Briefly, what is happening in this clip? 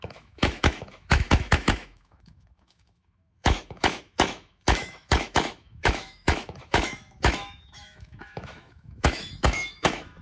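CZ Shadow 2 9mm pistol firing rapid strings of shots, mostly in quick pairs.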